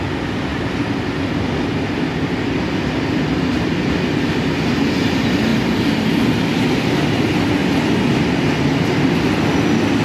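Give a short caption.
Freight train of grain hopper wagons rolling past, a steady rumble of wheels on rails.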